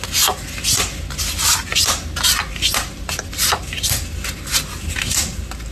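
Cardstock journal cards being laid down one at a time onto a cutting mat: a run of sharp paper taps, about two a second, with faint rustling of the cards between them.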